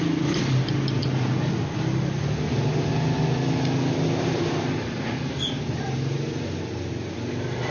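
A steady low rumble in the background, with a few light metal clicks in the first second or so as an Allen key is worked against a tight screw in a brass pressure-washer pump head.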